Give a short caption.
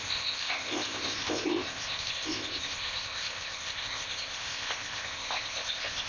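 Butter and food sizzling steadily in a frying pan.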